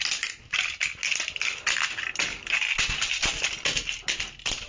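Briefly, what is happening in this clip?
Plastic model airplanes cracking and snapping as they are crushed underfoot by espadrille wedge sandals: dense runs of sharp cracks and crunches, broken by a few short pauses.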